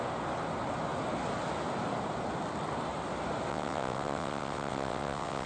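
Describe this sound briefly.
Steady wash of sea surf on a rocky shore, mixed with wind.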